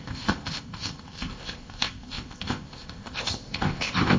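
Small irregular clicks and taps of hands unscrewing the side cover nut of an Echo CS-2511T chainsaw and working the plastic side cover off. The clicks come more thickly toward the end.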